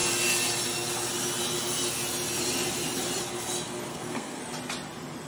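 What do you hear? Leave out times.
SawStop CTS compact table saw cutting a board, the blade sawing through the wood over a steady motor whine.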